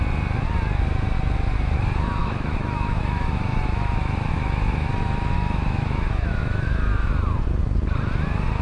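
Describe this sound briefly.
Drone's motors and propellers whining as picked up by the camera riding on it.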